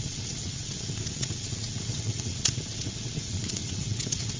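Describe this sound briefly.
Damp firewood burning in a fireplace: a steady hiss of moisture steaming out of the wood over a low rumble of flame.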